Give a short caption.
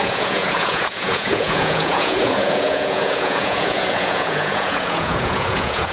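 An off-road vehicle driving through water, with continuous splashing and rushing water over the sound of the engine.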